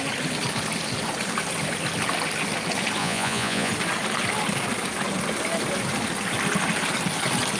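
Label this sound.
running water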